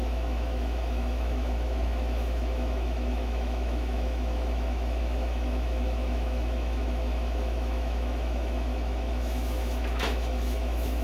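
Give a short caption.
A steady low mechanical hum, such as a fan or air conditioner.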